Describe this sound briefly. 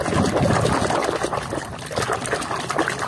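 Muddy water splashing and swishing in a plastic tub as a hand scrubs a plastic toy under the surface.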